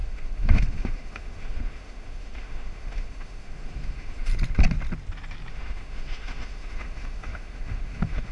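Mountain bike descending a rough dirt trail at speed: tyres on dirt and stones with the bike rattling and clattering over the bumps, and wind rumbling on the microphone. Two hard knocks from hitting bumps come about half a second in and about four and a half seconds in.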